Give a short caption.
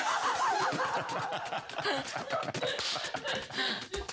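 A quick run of sharp clicks.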